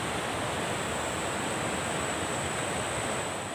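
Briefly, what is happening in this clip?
River water running, a steady wash of noise.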